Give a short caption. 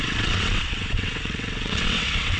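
Off-road dirt bike engine revving up and down as the throttle is worked on and off through a tight woods trail, with clatter and knocks from the bike over bumps.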